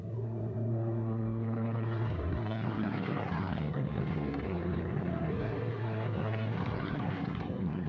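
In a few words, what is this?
aircraft engine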